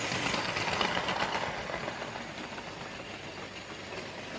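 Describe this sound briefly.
00 gauge model trains running along sectional track, a continuous rolling rumble.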